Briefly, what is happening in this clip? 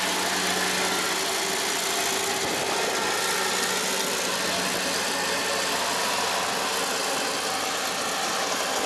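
Kubota ARN460 combine harvester's diesel engine and machinery running steadily. The sound fades gradually as the combine moves away across the field.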